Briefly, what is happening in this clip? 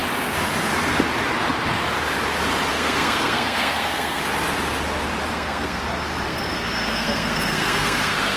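Steady road traffic on a busy city street: a continuous rumble of passing cars and other motor vehicles.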